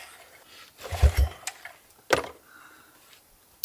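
A 34-year-old Suzuki four-wheeler's engine being pull-started after sitting all winter: yanks on the recoil starter turn it over with a few low chugs, and it doesn't catch; the engine sounds dead.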